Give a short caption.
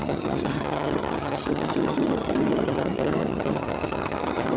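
Aerial fireworks shells bursting in a rapid barrage of bangs and crackles, with high whistling tones sliding slowly down in pitch.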